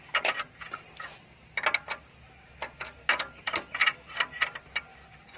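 Ratchet wrench clicking in short, irregular runs of sharp metallic ticks as a socket works loose an exhaust oxygen sensor.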